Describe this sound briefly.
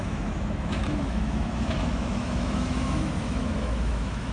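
City street traffic: cars and heavier vehicles such as trucks passing steadily.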